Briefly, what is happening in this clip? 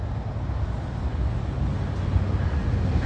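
Tri-Rail commuter train of bilevel coaches passing close by, its wheels clattering over the rails.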